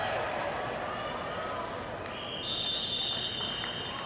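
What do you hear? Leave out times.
Spectators chattering in a large indoor stadium.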